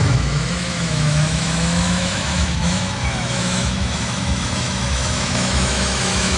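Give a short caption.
Diesel engine of a Pro Stock pulling tractor at full throttle, dragging the weight sled. It revs up at the launch, holds high and steady for the length of the pull.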